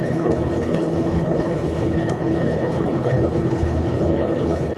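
A steady low mechanical hum with a faint high tone held above it, unchanging throughout, and a few faint light ticks.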